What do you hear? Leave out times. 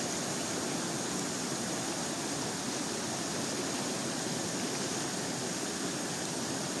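Waterfall and white-water rapids rushing steadily over rock.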